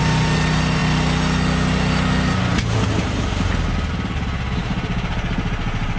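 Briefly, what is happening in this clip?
Portable bandsaw mill's gas engine running steadily at idle.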